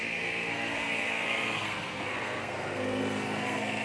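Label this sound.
vehicle engine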